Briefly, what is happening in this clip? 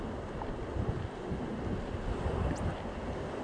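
River water rushing and lapping around an inflatable raft, with wind buffeting the microphone in a steady, loud rumble.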